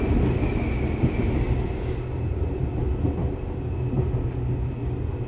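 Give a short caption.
Onboard running sound of a Seibu 2000-series electric train: a steady low rumble of wheels on rail.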